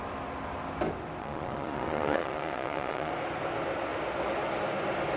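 Graziano 20-inch swing lathe's headstock gearing running, with a knock from the controls about half a second in. The spindle then speeds up in reverse with a brief rising whine and runs on louder and steady.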